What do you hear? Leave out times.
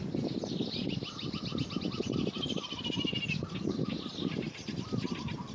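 Birds calling.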